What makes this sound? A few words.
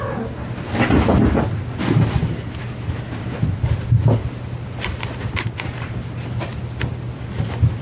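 kitten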